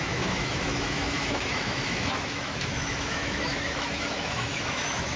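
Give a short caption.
Refrigerator recycling line running: steady rattling and clanking of a steel chain-plate conveyor and crushing machinery, with heavy knocks now and then.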